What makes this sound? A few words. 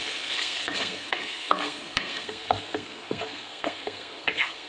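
frying food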